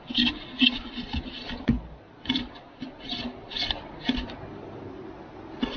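Handling noise of an extended monopod carrying an action camera: short, irregular scraping and rubbing strokes, a few a second, easing off for about a second near the end before starting again.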